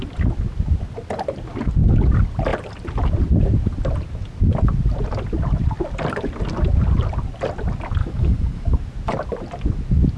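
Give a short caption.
Wind buffeting the microphone and small waves lapping and slapping against a fishing boat's hull, in an uneven rumble broken by frequent short knocks.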